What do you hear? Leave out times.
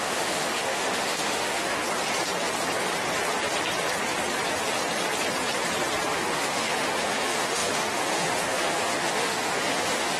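Steady rain falling.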